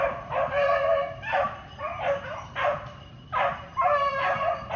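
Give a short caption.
A pack of beagles baying in bursts of overlapping calls, several dogs giving voice at once.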